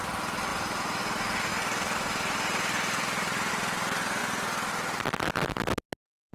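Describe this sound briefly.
Riding lawn tractor engine running steadily at a constant speed while the Yard Machines tractor is driven across the driveway.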